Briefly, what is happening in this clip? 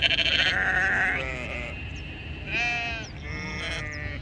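A flock of sheep bleating.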